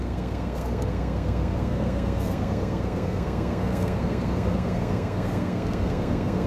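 Steady low hum and rumble of background noise, with no distinct events.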